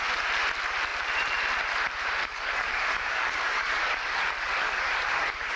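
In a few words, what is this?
applause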